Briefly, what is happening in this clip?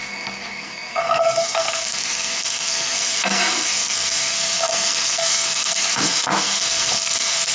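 Chopped onion sizzling in hot oil in a non-stick frying pan, stirred with a wooden spatula that knocks and scrapes against the pan. Two sharp knocks come first.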